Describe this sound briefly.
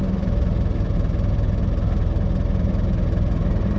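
1926 Ford Model T's four-cylinder side-valve engine running steadily under way.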